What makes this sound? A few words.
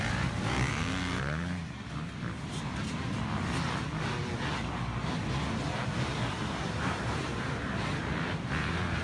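motorcycles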